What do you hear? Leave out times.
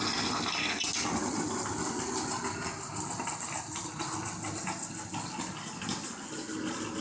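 Small DC gear motors of a Raspberry Pi robot car whirring as it drives across a laminate floor, with a few sharp clicks.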